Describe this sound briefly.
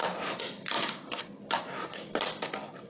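Fingerboard deck and wheels clacking against a wooden tabletop and a homemade ledge: a string of about a dozen sharp taps and clacks.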